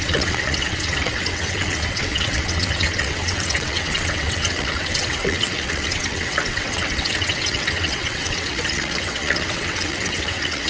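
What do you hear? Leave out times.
Steady rain falling, with thunder rumbling in the distance.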